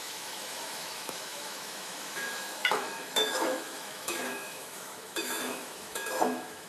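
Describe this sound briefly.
Poppy-seed and curd paste sizzling in hot oil in a kadai.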